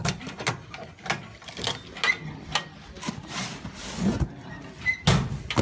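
Metal parcel locker being unlocked and opened: a run of clicks, knocks and rattles from the key and the metal door, with a couple of short squeaks. Near the end a cardboard box is pulled out and bangs against the locker twice, the loudest knocks.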